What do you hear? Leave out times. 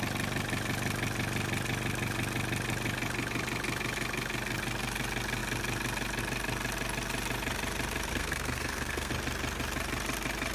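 Rover 200's 2.0-litre four-cylinder turbodiesel (20T2R) engine running steadily at idle, with a knocking diesel note.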